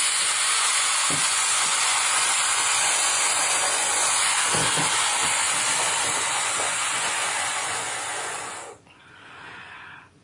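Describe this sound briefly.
Breath blown by mouth into the valve of an inflatable plastic paddling pool: long, steady rushing blows, four in all.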